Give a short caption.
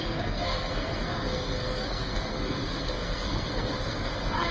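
Steady rushing wind across an open ship deck, buffeting the microphone, with faint distant voices.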